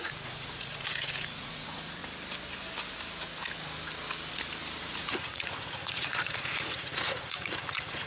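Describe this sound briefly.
Mouth sounds of eating braised beef hoof held in the hands: biting, tearing and chewing the soft, sticky meat.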